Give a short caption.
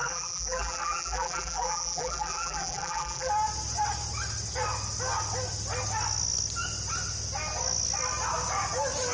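A pack of beagles baying together, many voices overlapping without a break.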